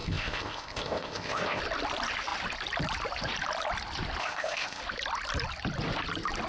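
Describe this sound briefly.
Water splashing and sloshing right at a GoPro mounted on a swimming dog, with wind buffeting the microphone.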